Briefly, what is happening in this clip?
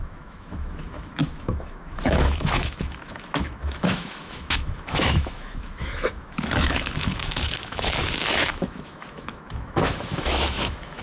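Irregular thuds, knocks and cracking as rotten boards in a felt-covered flat roof are stamped on, broken up and pulled out, with footsteps on the roof.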